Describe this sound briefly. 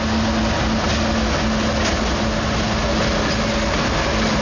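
CSX diesel locomotives passing close by, engines running with a steady low drone over the rumble of wheels on the rails and scattered sharp ticks from the track.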